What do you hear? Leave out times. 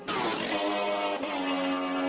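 Road-racing motorcycles at full throttle going past at high speed. One engine holds a high, steady note.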